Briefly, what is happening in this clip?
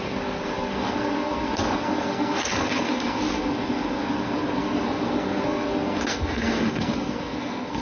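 A steady machine hum with several fixed tones, broken by scattered knocks and rustles of handling.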